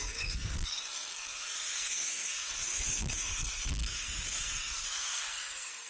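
Angle grinder running on metal, bearing in harder twice with a rougher grinding rumble, then let off so its whine winds down and fades near the end.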